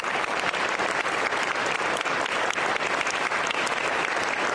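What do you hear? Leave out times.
Audience applauding steadily with many hands clapping.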